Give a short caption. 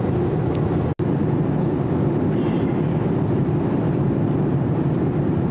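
Steady, loud rumble of a moving vehicle heard from inside, even throughout.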